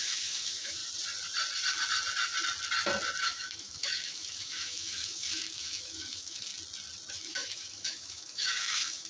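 Shami kebab patty frying in a little oil on a flat pan, the oil sizzling and crackling steadily. A metal fork scrapes and taps against the pan now and then, with a sharper clink about a third of the way in and a few more near the end.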